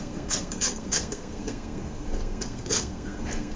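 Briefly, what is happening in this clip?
Steel spoon scraping and rubbing crumbly besan mixture through a coarse stainless-steel mesh sieve.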